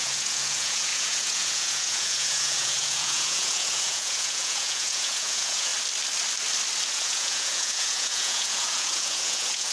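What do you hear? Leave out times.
Heavy rain pouring steadily, a dense even hiss of drops on surfaces.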